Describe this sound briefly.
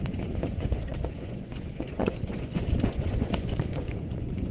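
Downhill mountain bike running over a rocky dirt trail, heard from a helmet-mounted camera: a constant rush of wind and tyre noise with the bike rattling over rocks.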